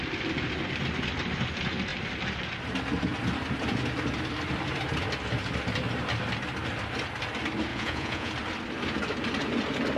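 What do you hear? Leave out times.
OO gauge model train running on the track: a steady rumble with fine rapid clatter from the wheels on the rails.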